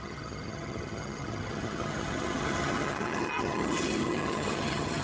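Toyota HiAce Premio minibus approaching and passing close by on a wet road, its engine and tyre hiss swelling. A short horn toot sounds as it goes past, a little over halfway through.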